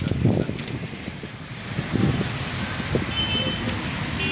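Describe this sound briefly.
Road traffic.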